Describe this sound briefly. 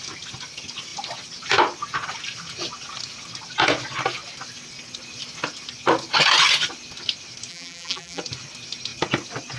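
Dishes being washed by hand.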